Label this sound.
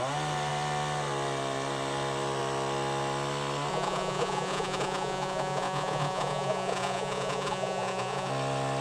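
chainsaw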